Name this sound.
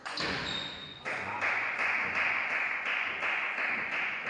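table tennis ball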